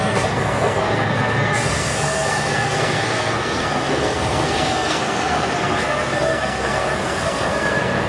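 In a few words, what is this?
freight train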